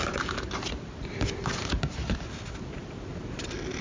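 Scissors cutting through patterned paper, faint: a quick run of snips in the first second, a few single clicks, a short pause, then snipping again near the end.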